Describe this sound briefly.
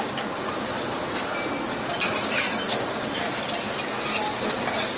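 Pork slices sizzling on a wire grill over a charcoal clay stove, with a few sharp clicks of metal tongs against the grill rack as the meat is turned.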